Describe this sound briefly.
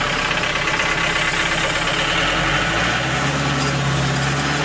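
Stihl MS 441 chainsaw running, revving high.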